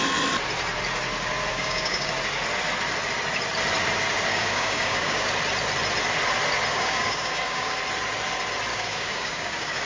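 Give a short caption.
Small DC electric motors running steadily with a whine and a held tone. The toy borewell drilling rig's motor spins its drill into wet soil.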